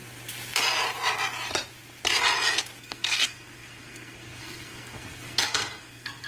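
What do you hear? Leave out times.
Pieces of raw fish scraped off a plastic cutting board into a stainless steel pot, in several short scraping bursts with the clatter of board and utensil against the pot rim, over a steady low hum.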